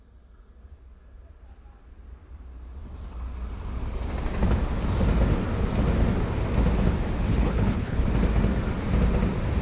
rudolstadt, station, ICE passing
At the station. The sound of an Intercity Train passing by. Unfortunately for the citizen of Rudolstadt the Intercity Trains don stop here but only drive thru the station..
soundmap d - topographic field recordings and social ambiences